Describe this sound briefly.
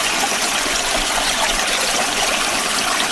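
A small tiered tabletop waterfall fountain running: thin streams of water trickling steadily from its spouts into the pots below.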